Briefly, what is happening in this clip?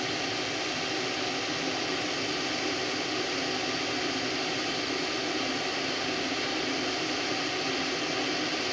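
Water heating in a glass electric kettle, a steady hiss and low rumble as small bubbles form on the glass before a full boil, slowly getting louder.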